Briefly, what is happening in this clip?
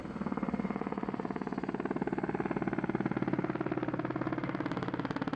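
Firefighting aircraft passing low overhead.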